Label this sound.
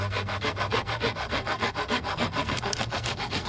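handsaw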